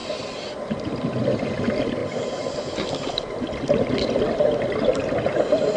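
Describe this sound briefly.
Scuba diver breathing through a regulator underwater.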